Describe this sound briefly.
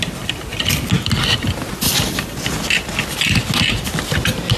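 1/64-scale die-cast pickup and car trailer pushed by hand over a play mat: faint scattered clicks and light plastic-and-metal rattles.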